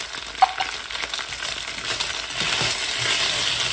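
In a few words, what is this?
frying meat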